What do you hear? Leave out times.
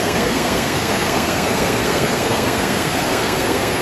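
Waterfall, its water rushing in a steady, even hiss.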